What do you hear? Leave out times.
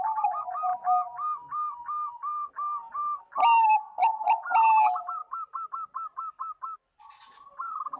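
Zebra dove (perkutut bangkok) singing.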